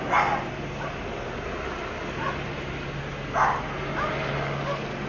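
Police dog barking: two loud barks about three seconds apart, with a few fainter yips between, over the steady low hum of idling vehicles.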